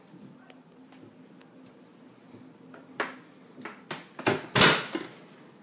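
Several knocks and bumps in a room, the loudest a heavy thump about four and a half seconds in, over a faint steady low hum.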